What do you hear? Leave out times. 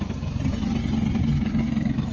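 Engine of a remote-controlled tracked slope mower running steadily under load as it drives through and cuts tall dry weeds, its level rising and falling a little as it works.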